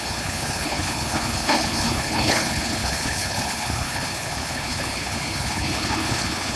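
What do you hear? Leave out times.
Hitachi hydraulic excavator's diesel engine running steadily as it clears brush and digs, with a few sharp knocks.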